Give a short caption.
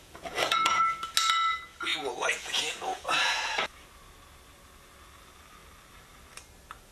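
Handling noise of props being arranged on a wooden crate: irregular knocks and clatter of small hard objects set down on wood.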